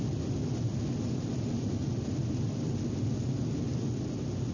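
Steady, loud cockpit noise of an airliner on approach with its landing gear down: a dense rush of airflow and engine noise, with a faint steady high whine above it.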